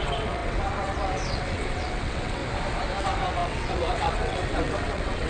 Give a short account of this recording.
The square next to the station, Taxi driver rest area, Garbage truck arrived, Zoom H4n+ Soundman OKM II